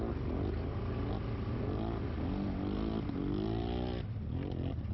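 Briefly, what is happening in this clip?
ATV engine running and revving, its pitch rising and falling again and again.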